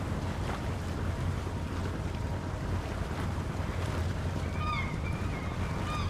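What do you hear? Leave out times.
Wind and choppy sea water washing steadily.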